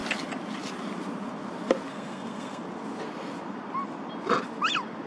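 Baby macaque giving short high-pitched calls: a brief rising squeak about three and a half seconds in, then a short noisy huff and a rising-and-falling call near the end. A single sharp click sounds about one and a half seconds in.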